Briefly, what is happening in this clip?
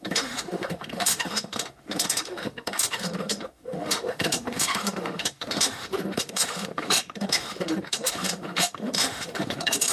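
Miniature hand pump's mechanism clicking and rattling rapidly and irregularly as it is worked to push water out of its spout.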